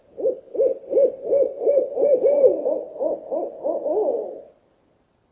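An owl hooting in a fast series of short notes, about three a second, with a second overlapping run of hoots joining partway through. The calling stops about four and a half seconds in.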